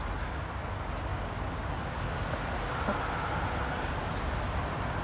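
Steady road traffic noise from a busy bypass: a continuous wash of passing cars that grows slowly louder toward the end.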